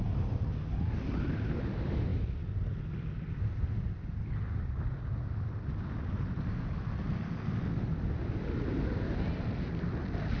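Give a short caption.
Wind buffeting an action camera's microphone during a tandem paragliding flight: a steady low rumble of airflow.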